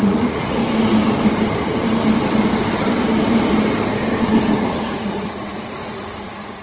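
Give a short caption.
Two coupled Class 375 Electrostar electric multiple units running past close by: a loud rumble of wheels on rail with a low electric hum that comes and goes.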